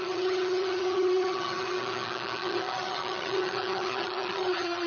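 Small trim router with a 1/8-inch roundover bit running with a steady whine as it rounds over the edge of a plywood window opening. Near the end it is switched off and the whine falls in pitch as the motor spins down.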